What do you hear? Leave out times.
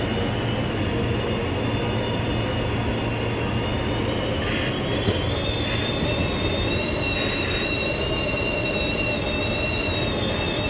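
R160A subway car running along the track.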